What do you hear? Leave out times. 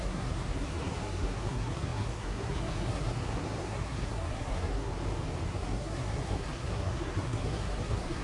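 Steady wind and water noise aboard a moving ferry: a low rumble of wind on the microphone with the rush of water.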